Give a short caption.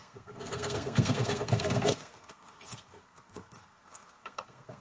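A sharp chisel scraping excess cured glue off the steel top slide of a lathe. It comes as faint bouts of short scraping strokes, with pauses between.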